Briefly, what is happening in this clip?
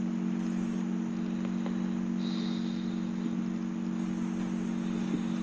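A steady low electrical hum, several even tones held without change, over a faint hiss.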